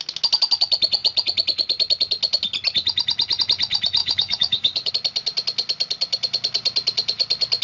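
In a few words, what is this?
lovebird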